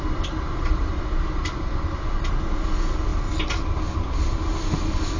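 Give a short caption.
Circulation pump on a Laddomat 21 wood-boiler charging unit running with a steady hum while it circulates the heating water. Now and then a sharp click stands out.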